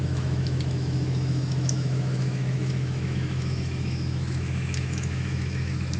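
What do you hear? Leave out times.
Minced-shrimp patties frying in hot fat in a pan on low heat: a steady sizzle with fine crackling, over a steady low hum.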